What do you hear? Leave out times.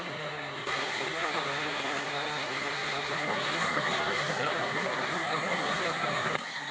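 Handheld butane torch hissing steadily as its flame is held to firewood, changing level abruptly a few times.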